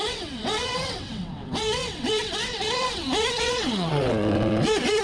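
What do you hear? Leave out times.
Novarossi .25 nitro engine in a TLR 8X-T truggy, still being broken in, revving up and down in quick throttle bursts.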